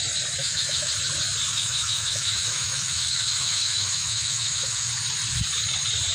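A chorus of night insects keeps up a steady high-pitched chirring, with one soft low thump about five and a half seconds in.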